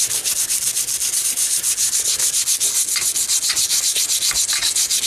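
Toothbrush bristles scrubbing hand cleaner over the dusty case of a vacuum tube voltmeter's power transformer: rapid, even back-and-forth strokes, several a second.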